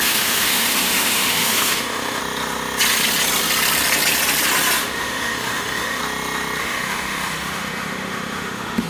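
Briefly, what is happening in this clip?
Cement hopper spray gun blasting compressed air in long hissing bursts as it sprays cement, with the 6-gallon air compressor's motor running steadily underneath.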